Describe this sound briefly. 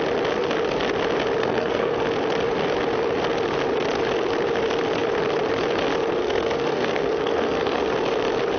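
Steady wind rush and tyre noise on a camera mounted to a racing bicycle at speed, with a constant mid-pitched hum under it.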